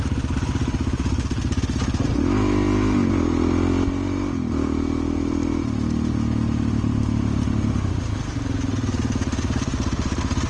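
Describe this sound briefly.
Suzuki DR-Z400 single-cylinder four-stroke engine running under way on a dirt road. Its pitch rises and falls several times as the throttle opens and closes, over a steady rush of wind.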